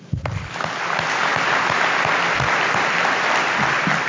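An audience applauding, starting a moment in and quickly building to steady clapping that begins to thin out near the end.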